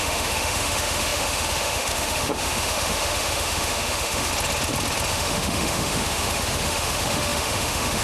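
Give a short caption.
An engine running steadily, a low rumble under a loud even hiss.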